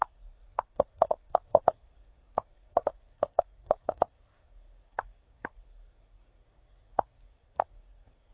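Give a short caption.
Computer keyboard keys clicking in quick bursts of several strokes with short pauses between, as words are typed and deleted.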